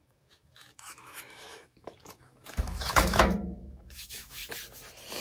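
Foil freeze-dried meal pouch being handled: a loud thump about three seconds in as it is set down on the table, then rustling and crinkling.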